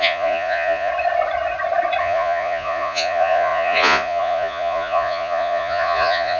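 Scissors trimming excess from a decorated cardboard tube: one sharp snip about three and a half seconds in, with two fainter clicks before it, over a steady faint hum.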